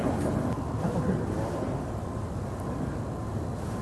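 Steady low rumble of a crowded room, with faint, indistinct voices murmuring in the first second or so.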